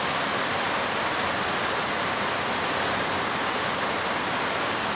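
Heavy rain pouring down and floodwater rushing along a street, a steady, loud rushing noise.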